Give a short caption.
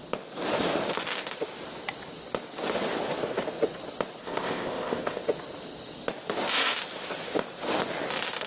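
Astra Swamp Beast multi-shot firework cake firing.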